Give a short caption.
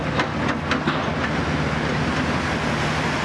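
Hitachi ZX870 LCH excavator's heavy diesel engine and hydraulics running steadily under load while loading a tipper truck.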